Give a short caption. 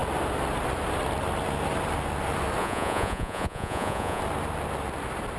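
Wind rushing over the microphone of a flying flex-wing microlight, with the steady drone of its engine and propeller underneath.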